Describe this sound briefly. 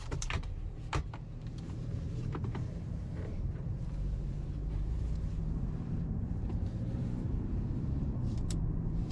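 Cabin noise of a 2022 Mercedes-Benz C-Class with a 2.0-litre four-cylinder, driving slowly: a steady low rumble of engine and tyres.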